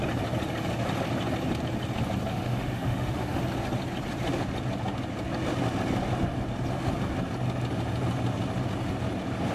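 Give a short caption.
Engine of a wood chipper running steadily.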